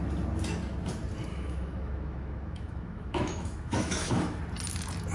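A few short clicks and knocks of hand tools and small parts being handled, starting about three seconds in, over a steady low hum.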